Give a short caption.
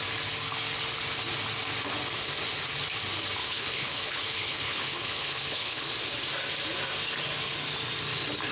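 Atta kachoris deep-frying in hot oil: a steady low sizzle with scattered small crackles as they are turned in the pan.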